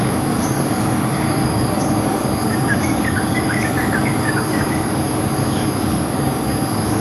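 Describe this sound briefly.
Evening insects keep up a steady, high-pitched drone over a constant low hum.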